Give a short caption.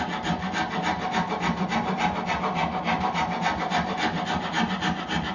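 Steel wood rasp worked by hand in quick back-and-forth strokes along the chamfered edge of a cambará table leg, shaping the taper before sanding. The scraping runs on steadily, with two short breaks.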